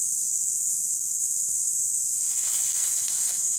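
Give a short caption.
Steady, high-pitched drone of an insect chorus.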